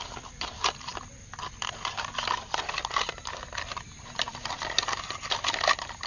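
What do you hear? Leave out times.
Small clinks and taps of miniature toy cookware as a toy spoon stirs and scrapes in a little pot and utensils are set down.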